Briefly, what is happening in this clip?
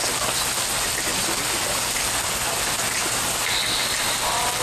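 Steady rain falling on the tent, with a few light clicks of metal chopsticks against a bowl.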